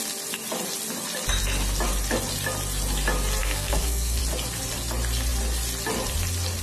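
Chopped onion frying in hot coconut oil with spluttered mustard seeds and cumin: a steady sizzle with many small crackles.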